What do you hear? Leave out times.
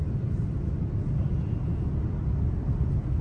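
Steady low rumble inside the cabin of an Airbus A330-300 airliner during its descent: engine and airflow noise heard from a window seat.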